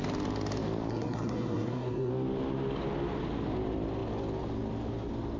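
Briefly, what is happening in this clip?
Car driving along a city street: steady road and engine noise.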